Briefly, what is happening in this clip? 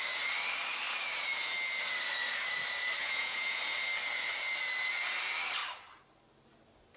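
Makita 9741 wheel sander switched on and running with a steady high whine while its abrasive wheel sands a weathered log.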